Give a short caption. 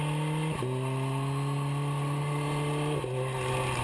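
BMW K1300R motorcycle's inline-four engine heard from on the bike under way, with wind rush.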